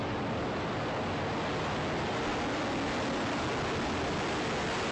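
Loud, dense roaring rumble of a World Trade Center tower collapsing. It stops abruptly at a cut about five seconds in, leaving a quieter steady rush.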